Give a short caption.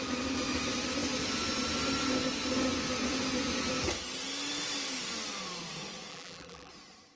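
Scheppach MSB1100 portable metal band saw's motor running at speed.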